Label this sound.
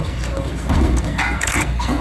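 footsteps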